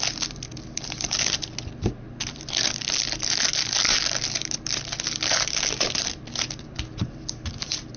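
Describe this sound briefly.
Plastic wrapping on trading-card packs crinkling and tearing as the packs are handled and opened by hand, in irregular bursts with short pauses between.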